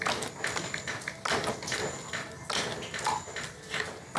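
Small playing cards being handled and shuffled, with several sharp taps and clicks as the cards are knocked together and against the wooden bench. The loudest snap comes about two and a half seconds in.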